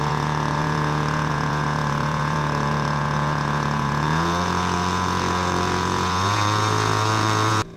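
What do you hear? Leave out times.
Small engine of a radio-controlled model autogyro idling close by.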